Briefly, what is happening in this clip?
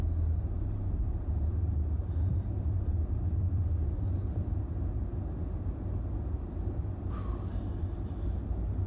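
Steady low rumble of a car's engine and tyres heard from inside the cabin as the car drives slowly.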